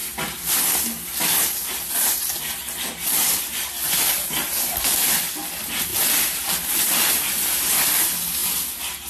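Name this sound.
rake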